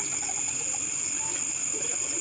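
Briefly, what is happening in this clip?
Steady high-pitched chirring of crickets.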